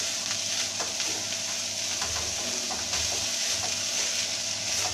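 Chopped cluster beans sizzling as they fry in a steel kadhai, with a spatula scraping and tapping against the pan in short strokes as they are stirred together with the spices.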